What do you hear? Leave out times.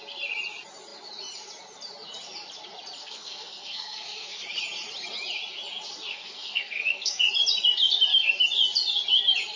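Several small birds singing and chirping together in a steady chorus of short high notes.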